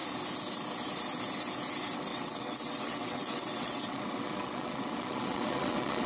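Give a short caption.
Airbrush hissing as it sprays clear coat onto a model car body.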